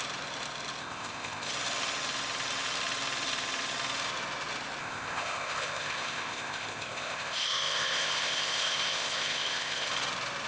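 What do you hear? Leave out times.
A Shopsmith motor spins an abrasive sanding disc with a steady hum.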